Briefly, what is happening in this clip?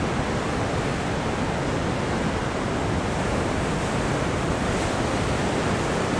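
Heavy ocean surf breaking over rocks and churning white water: a steady, unbroken wash of noise.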